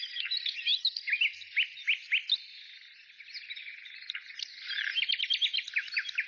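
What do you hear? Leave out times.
Many small songbirds chirping and trilling at once in a dense, continuous chorus.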